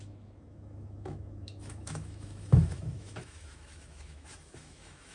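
Kitchen handling noises: a few light clicks and taps, one low knock about two and a half seconds in (the loudest sound), then a soft rubbing as a hand wipes around the inside of a ceramic bowl.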